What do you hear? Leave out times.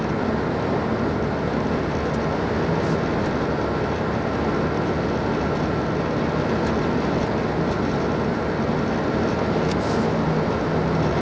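Steady road and engine noise inside a moving car's cabin: tyres rolling on pavement and the engine running at an even speed.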